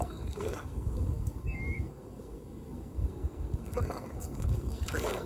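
Small waves lapping and splashing irregularly against the rocks at the water's edge, over a gusty low rumble of wind on the microphone. A short high chirp about one and a half seconds in.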